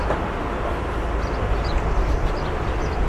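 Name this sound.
ambience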